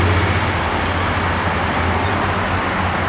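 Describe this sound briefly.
A motor vehicle passing by.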